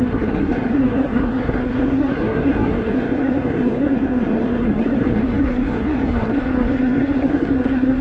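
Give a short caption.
Electric unicycle riding along an asphalt road: wind buffeting the microphone under a steady hum from the tyre and hub motor.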